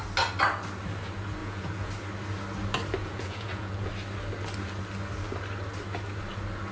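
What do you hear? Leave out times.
Kitchenware knocking against a large stainless steel stockpot.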